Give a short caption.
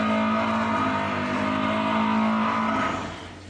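Water buffalo lowing.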